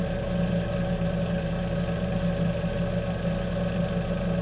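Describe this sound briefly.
Heavy wrecker's diesel engine running steadily to power its winch as it drags a crashed dump truck off a bank.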